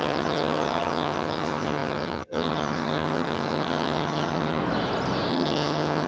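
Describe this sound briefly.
Outdoor city street ambience.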